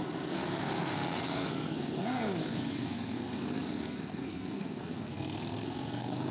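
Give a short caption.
Several motorcycle engines running and revving, their pitch rising and falling as the bikes are ridden.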